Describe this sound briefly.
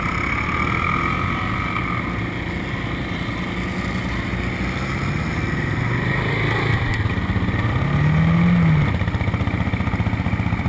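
Four-wheeler (ATV) engine running while riding, steady for most of the time.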